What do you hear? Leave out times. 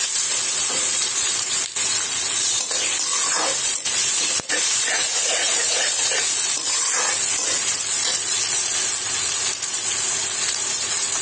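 Sliced onions sizzling in hot oil in a metal wok, stirred and scraped now and then with a slotted spatula, being fried to light brown.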